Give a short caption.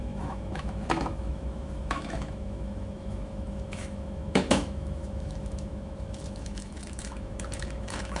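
Plastic bag rustling and crinkling as a bagged block of tofu is opened and pulled off in a glass bowl, with scattered light clicks and knocks from handling.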